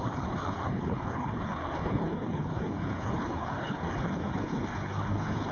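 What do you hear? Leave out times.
Road traffic: cars driving past with a steady tyre and engine noise.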